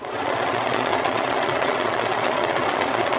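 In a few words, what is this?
serger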